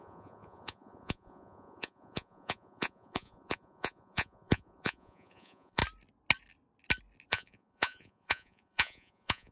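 Steel hammer tapping a steel piton wedged under the loose hanger of an old split-shaft climbing bolt, to start working the bolt out of the rock. The sharp, ringing metallic taps begin about half a second in and repeat two to three times a second.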